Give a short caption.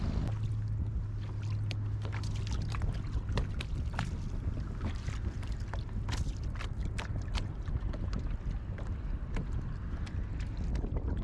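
Wind rumbling on the microphone aboard a kayak on open water, with many scattered sharp clicks and ticks.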